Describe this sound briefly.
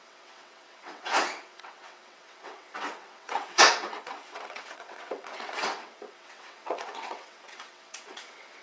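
A cardboard beer case crackling and crunching in irregular bursts as a cat moves about inside it.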